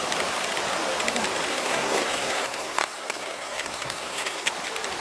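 Insect chorus: a dense, high-pitched buzzing made of fast, even pulses, easing briefly about two and a half seconds in.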